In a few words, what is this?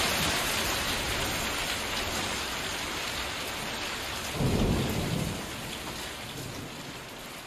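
rain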